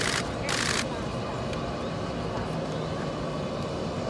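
Camera shutters firing in two short rapid bursts within the first second, then a fainter steady background with distant voices.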